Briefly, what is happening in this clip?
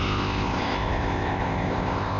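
Road traffic noise.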